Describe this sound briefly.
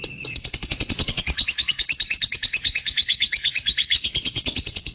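Lovebird ngekek: a long, rapid, evenly repeated high chattering trill.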